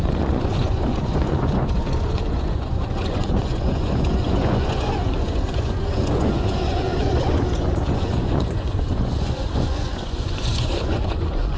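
Loud, steady wind buffeting the microphone of an electric dirt bike riding over a grassy trail.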